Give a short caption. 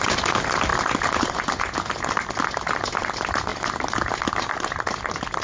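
A small crowd applauding, many hands clapping at once.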